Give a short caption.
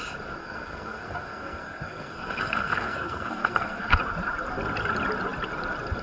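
Scuba regulator breathing heard underwater through a GoPro's waterproof housing.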